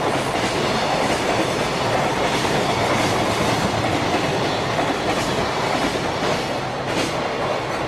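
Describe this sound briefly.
Container freight train passing close at speed: a steady rush of wagons with wheels clattering over the rail joints.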